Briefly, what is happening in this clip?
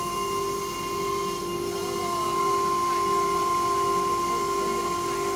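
Wood CNC router running.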